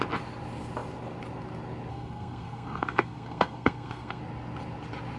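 Glossy photobook pages being handled and turned: crisp paper rustles and crackles, with a cluster of sharp page snaps about three to three and a half seconds in, over a steady low hum.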